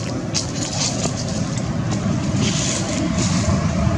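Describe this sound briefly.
A steady low rumbling noise with a hiss above it, growing a little louder.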